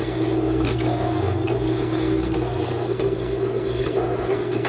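Antique power hacksaw running: its old washing-machine motor hums steadily while the blade strokes back and forth through the workpiece, with light clicks recurring about once a second.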